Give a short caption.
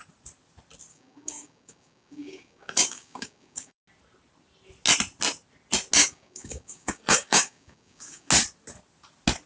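Plastic DVD cases handled one after another: sharp, irregular clacks and clicks as cases are picked up, turned over and set down on each other.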